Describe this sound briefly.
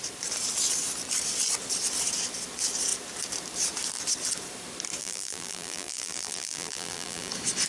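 Origami paper crinkling and crackling as fingers fold and press creases, in scattered clusters of crisp rustles and sharp clicks.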